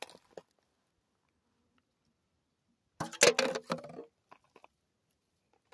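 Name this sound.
footsteps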